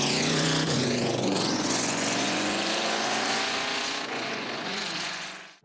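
1957 Ford Thunderbird race car's V8 engine running as the car drives past and away. The engine note drops in pitch as it passes, then fades into the distance.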